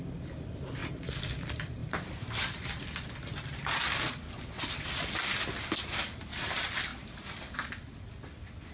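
Footsteps crunching over dry leaves and twigs, a run of irregular crackles that is loudest midway through.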